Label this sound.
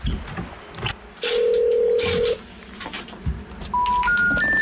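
telephone tone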